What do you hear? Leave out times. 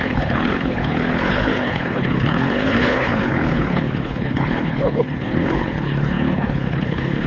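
Vintage engines running steadily and loudly, their pitch shifting a little over time, with crowd voices mixed in.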